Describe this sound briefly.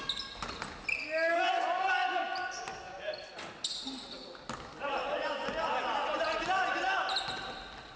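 A basketball bouncing on a wooden gym floor amid players' voices calling out, echoing in a large sports hall.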